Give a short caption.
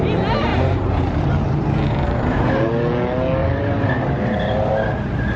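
Cars doing donuts on pavement: engines revving hard and tyres squealing in long, wavering screeches.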